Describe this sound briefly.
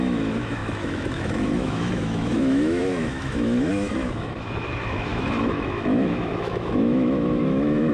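Dirt bike engine revving hard and backing off again and again.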